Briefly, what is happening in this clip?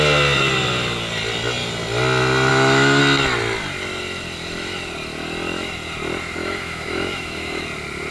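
Dirt bike engine revving.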